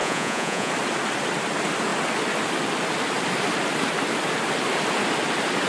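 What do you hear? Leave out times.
Flooded creek in spate, with brown floodwater rushing over rocks in whitewater rapids.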